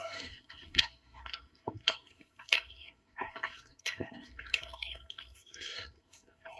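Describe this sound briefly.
A person chewing and smacking on a mouthful of rice, with short wet clicks and squishes as the hand mixes rice on a steel plate.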